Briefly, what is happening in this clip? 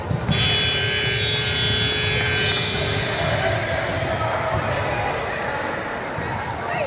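A basketball bouncing on a hardwood gym floor as it is dribbled during play, echoing in a large hall, with voices of players and onlookers throughout.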